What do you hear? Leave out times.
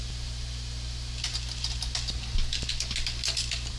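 Typing on a computer keyboard in short bursts of keystrokes separated by pauses, over a steady low electrical hum.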